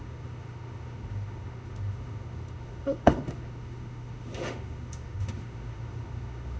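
An enamel pot knocks down onto a wooden table about three and a half seconds in, followed by a few lighter clinks, over a steady low hum.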